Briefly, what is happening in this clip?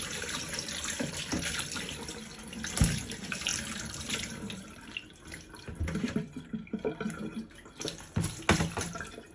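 Ice water poured from a bowl into a plastic colander in a sink.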